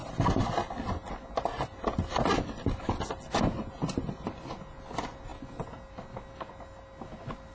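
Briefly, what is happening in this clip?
Hands unpacking a toy from its cardboard box and clear plastic bag.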